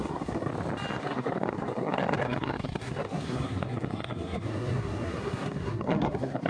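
Wind rushing over the microphone of a camera filmed from a moving motorbike, a steady rush with road and engine rumble underneath.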